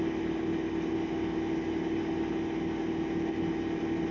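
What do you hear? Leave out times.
Steady machine hum with a strong low tone.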